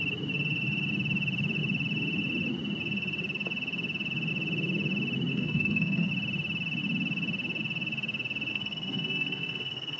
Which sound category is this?
Soundscapes > Nature